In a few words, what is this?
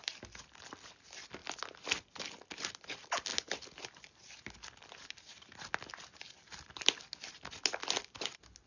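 slime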